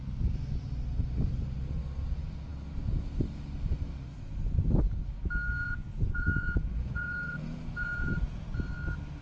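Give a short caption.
Hitachi ZW220 wheel loader's diesel engine running under load as it works the coal pile.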